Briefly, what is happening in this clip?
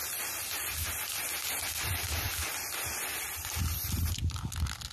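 Aerosol spray-paint can spraying paint onto a PVC-pipe phone stand.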